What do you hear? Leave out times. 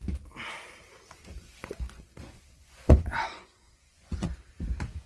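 Scattered thuds and bumps of someone moving around a room.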